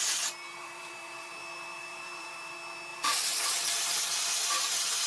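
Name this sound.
welder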